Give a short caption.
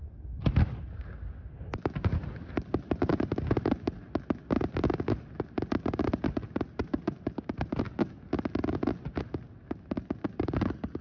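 Aerial fireworks display.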